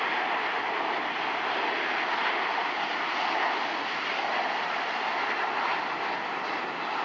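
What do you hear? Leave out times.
Jet airliner climbing out just after takeoff, heard from afar: its engines at takeoff power make a steady rushing noise.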